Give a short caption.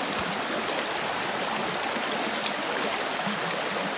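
Small rocky mountain creek running over stones: a steady rushing of water from riffles and a little cascade.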